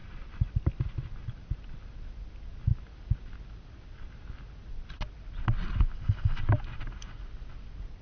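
Handling noise from hands working a hooked bluegill and fishing tackle: scattered soft knocks and taps, with a denser run of louder knocks and clicks about five and a half to six and a half seconds in.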